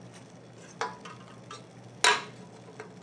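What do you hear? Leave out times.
Metal tongs handling a hot aluminium soda can on a hot plate: light clicks and scrapes of metal on metal.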